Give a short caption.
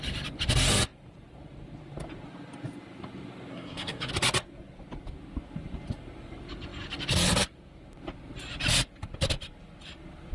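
An OSB wall panel being handled and fitted against the framing: scraping and scattered knocks of board on wood.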